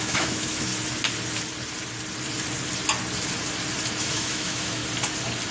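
Eggs, meat and bread sizzling on a hot flat-top griddle, a steady frying hiss over a low hum, broken by a few short sharp clicks about a second in, near three seconds and near five seconds.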